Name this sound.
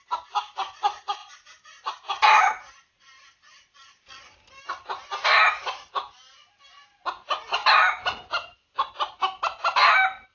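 junglefowl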